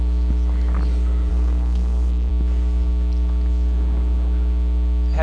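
Steady electrical mains hum with a ladder of overtones, and a few faint clicks about half a second and a second in.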